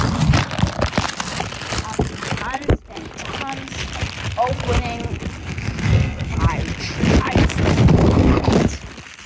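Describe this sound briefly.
Plastic shipping mailer bag being handled and pulled open by hand.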